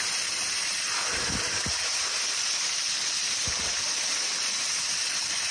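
Steady hiss of water running beneath a frozen waterfall and creek, with a few faint low knocks about one and a half and three and a half seconds in.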